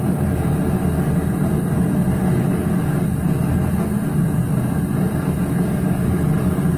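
Gas stove burner flame burning with a steady low rumble under an inverted iron tawa, cooking the top of a naan stuck to the griddle directly over the fire.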